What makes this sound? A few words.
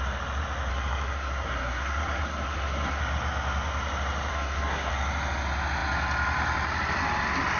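tractor engine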